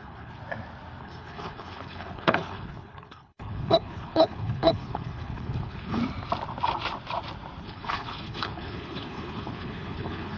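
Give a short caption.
Radio Shack metal detector giving short, sharp beeps as its search coil sweeps over mulch.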